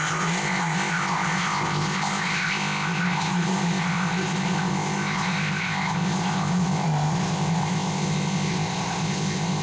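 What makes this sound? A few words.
mixer grinder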